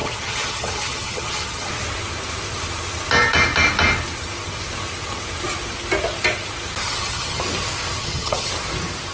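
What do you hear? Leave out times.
Chicken pieces sizzling as they fry in a metal wok, stirred with a wooden spatula.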